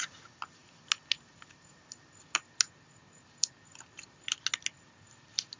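Irregular light clicks and taps of hands pressing and handling small glass mosaic pieces set in mortar, about twenty sharp ticks scattered unevenly.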